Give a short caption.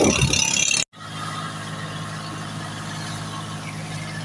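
Motor of a wooden outrigger boat (bangka) running steadily under way, a low, even drone.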